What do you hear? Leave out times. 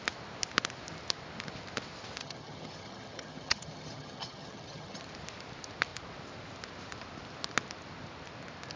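Wood campfire crackling, with sharp irregular snaps and pops over a steady soft hiss.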